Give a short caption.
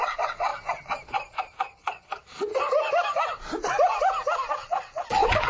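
A person laughing hard in a long fit of rapid ha-ha pulses.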